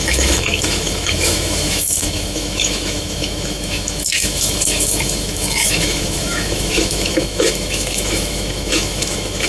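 Crisp, honey-soaked fried pastry twists made from gaufrette wafers crackling as gloved hands break and press them: a few short, scattered crunches.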